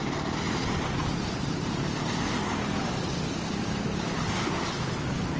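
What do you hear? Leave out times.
Surf breaking and washing up the beach as a steady rush of water, with wind on the microphone.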